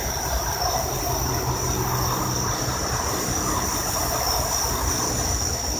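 Steady chorus of crickets calling at night, a continuous high trilling, with a low rumble underneath.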